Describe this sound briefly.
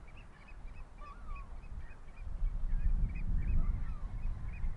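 Birds calling outdoors, many short, high calls repeated in quick series.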